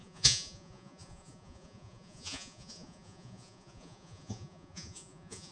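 A few sharp, separate taps and knocks: one loud one about half a second in, then lighter ones near the end.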